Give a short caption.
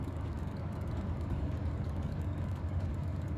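Interior sound of a Scania-chassised Enviro 400 double-decker bus on the move: a steady, low diesel engine drone with road noise.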